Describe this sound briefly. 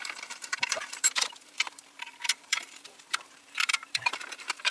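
Hand ratchet wrench clicking in short runs, with small metallic clinks, as the bolts of a clutch pressure plate are worked on the flywheel of a Ford flathead V8.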